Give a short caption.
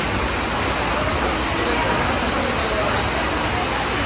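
Steady rainfall, an even hiss with no let-up.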